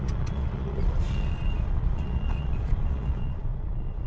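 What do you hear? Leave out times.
Semi-truck's diesel engine running low and steady while a reverse alarm beeps at an even pace.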